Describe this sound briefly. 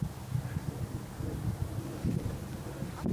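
Wind buffeting the microphone outdoors.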